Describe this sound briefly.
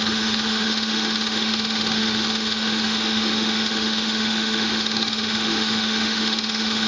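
Film projector running: a steady mechanical whir with a constant low hum that never varies.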